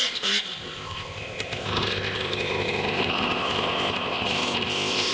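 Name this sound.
RC car engine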